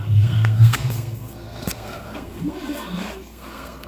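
Handling noise from a phone held in the hand as objects are moved about on a table: a low rumble in the first second, then faint knocks and clicks.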